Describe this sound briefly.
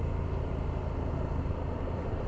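Yamaha XSR700's parallel-twin engine running while riding at a steady pace.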